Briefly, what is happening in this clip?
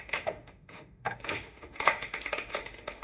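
Clear plastic packaging bag crinkling and crackling in quick, irregular bursts as toy figures are pulled out of it.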